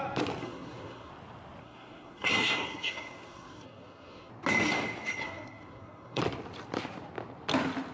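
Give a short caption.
A BMX bike hitting a steel light-pole jam over and over.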